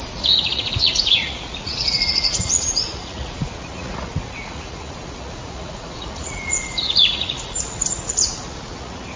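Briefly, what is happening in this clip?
A small songbird singing short, high, warbling phrases in bursts.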